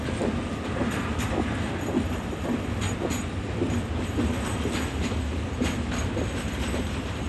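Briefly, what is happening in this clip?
Long freight train of intermodal wagons rolling slowly through the station, wheels clicking irregularly over rail joints and points.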